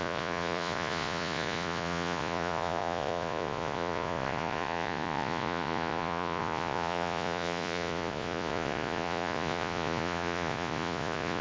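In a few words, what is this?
race car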